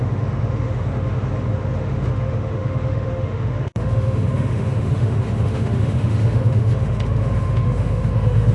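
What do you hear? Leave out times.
Steady low rumble of a truck driving, heard from inside the cab, with a faint tone that slowly rises in pitch.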